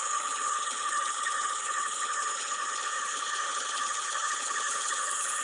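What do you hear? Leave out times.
Homemade motor-driven yarn-twisting machine running steadily, its bobbin of yarn spinning fast on metal bearings with a continuous high whine.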